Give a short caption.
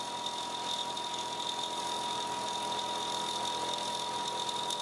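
CNC milling machine spindle running with a steady whine while a small end mill cuts the four-start thread of a worm gear, under the hiss of a coolant mist spray.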